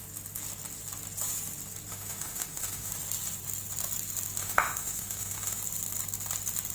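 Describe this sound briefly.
Butter-basted chicken tikka skewers sizzling and crackling faintly on a stovetop grill, over a steady low hum.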